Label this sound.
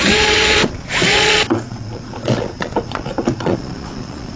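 power drill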